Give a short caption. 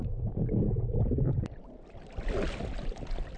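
Water sloshing and splashing around the camera.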